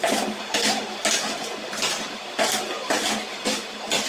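Cut raw mango pieces coated in spices and juice being mixed by hand in a plastic basin: wet squelching and rustling strokes in a quick, even rhythm, nearly three a second.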